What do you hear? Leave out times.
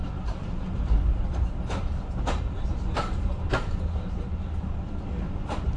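Train wheels running on the track, a steady low rumble with repeated sharp clicks over the rail joints, heard from inside a wooden heritage railway coach.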